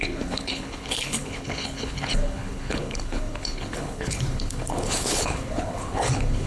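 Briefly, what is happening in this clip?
Close-miked eating: a man chewing hand-fed mouthfuls of biryani, with wet mouth smacks, scattered sharp clicks and several louder bites and crunches spread through.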